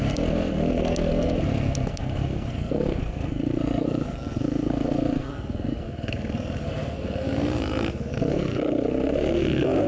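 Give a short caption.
KTM off-road motorcycle engine revving up and down as it is ridden through mud, its pitch rising and falling with the throttle.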